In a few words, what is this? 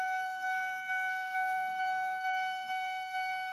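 crossing bell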